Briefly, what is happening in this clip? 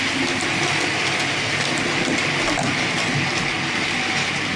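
H0-scale model passenger train running along the track, its wheels clicking over the rail joints over the low hum of its motor.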